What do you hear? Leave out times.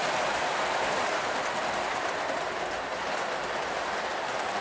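O gauge model freight train rolling on its track: a steady rattle and rumble of the boxcars' metal wheels on the rails.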